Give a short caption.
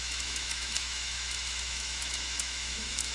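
Steady microphone hiss and low hum, with faint, irregular clicks of computer keyboard keys being typed.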